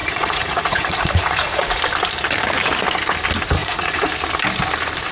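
Chicken frying in hot oil in a pan, sizzling with scattered small crackles and pops.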